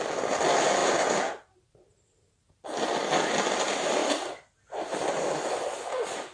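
A person with a stuffy cold blowing their nose hard into a tissue: three long blows with short pauses between them, the last one breaking briefly just before it ends.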